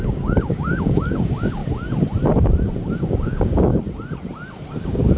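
A siren yelping, its pitch sweeping up and dropping sharply about three times a second, over heavy wind rumble on the microphone.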